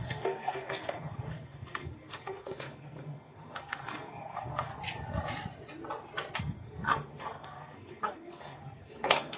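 Hard black plastic motorcycle front fender being handled and turned over, giving scattered light clicks and knocks.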